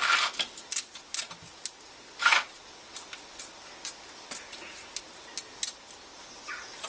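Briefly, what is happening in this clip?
Metal clicks and clinks as a crankshaft oil seal housing and a steel feeler gauge are handled on a wooden bench.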